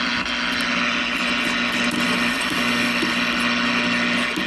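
Old Zenith shortwave receiver giving out steady static hiss with a low hum through its speaker, broken by two sharp clicks of its band selector switch, one just after the start and one about two seconds in.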